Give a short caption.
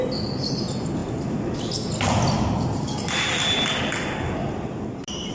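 Indoor volleyball game sounds in a large hall: the ball striking hands and floor.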